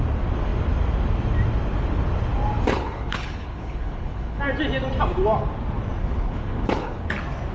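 Tennis serves: a racket strikes a ball sharply twice, about four seconds apart, and each hit is followed about half a second later by a second, fainter knock. A voice is heard faintly between the two hits.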